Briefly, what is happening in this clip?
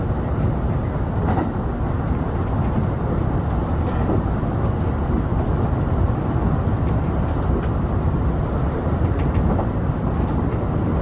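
Kintetsu electric express train running at speed, heard from inside behind the driver's cab: a steady rumble of wheels on rails and running gear, with a few faint clicks here and there.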